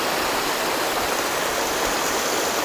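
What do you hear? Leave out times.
Waterfall: a steady rush of falling water, an even hiss that holds without a break.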